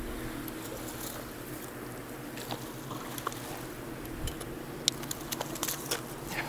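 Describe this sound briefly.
A hooked smallmouth bass splashing at the surface beside the rocks as it is reeled in: a few scattered light splashes and clicks over a faint steady low hum.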